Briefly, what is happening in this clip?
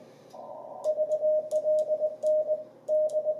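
Morse code (CW) on a ham radio transceiver during a 40-metre contact: a single mid-pitched tone keyed on and off in dots and dashes, with faint sharp clicks above it.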